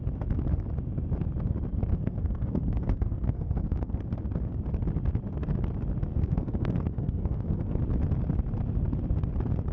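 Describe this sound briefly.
Wind rushing over the microphone on a moving motorcycle, over a 2009 Harley-Davidson Sportster Custom's air-cooled V-twin engine running steadily at cruising speed.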